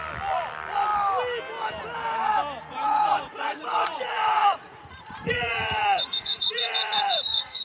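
Spectators and players yelling over one another, then a referee's whistle trilling in rapid pulses for about a second and a half near the end, blown to stop play for a false start.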